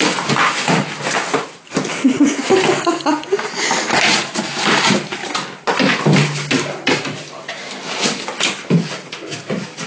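Great Dane tearing and chewing a cardboard box: an irregular run of quick rips, crackles and knocks from the cardboard.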